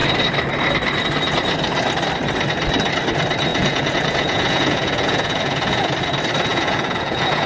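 Wooden roller coaster train rattling and clattering over its wooden track as it runs, heard from on board, with a steady high-pitched whine over the clatter.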